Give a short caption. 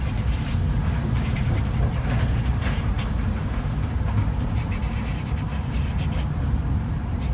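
Sharpie felt-tip marker writing on paper: a run of short, irregular scratchy strokes as words are written out, over a low steady room hum.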